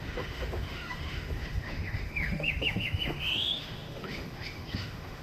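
A bird calling: a quick run of about six short notes stepping up in pitch, ending in one longer rising note, over faint scattered ticking.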